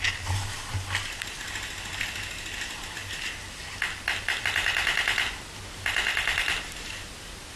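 Two quick, faint strings of paintball marker fire at about ten shots a second: the first about four and a half seconds in lasting around a second, the second shorter just after. A few scattered clicks come before them.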